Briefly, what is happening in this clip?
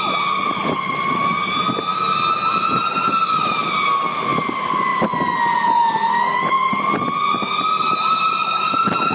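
Fire truck siren wailing, heard from inside the cab of a Pierce Arrow XT aerial ladder truck.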